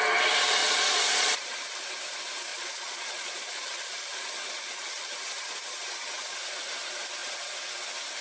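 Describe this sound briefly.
A small lathe runs with a steady motor whine.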